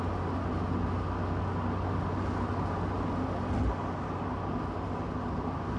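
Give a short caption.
Mazda Miata convertible driving with the top down: a steady low engine and road hum under open-air wind and tyre noise.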